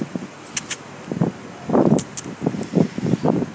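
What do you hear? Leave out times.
A cat eating from a bowl, chewing mixed dry and wet food in quick, irregular crunches that come in bouts.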